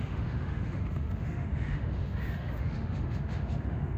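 Birds calling: several short calls scattered over steady outdoor background noise.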